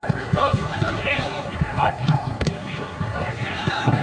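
Several men's voices calling out across an open training pitch in short, scattered shouts, over repeated dull low thuds.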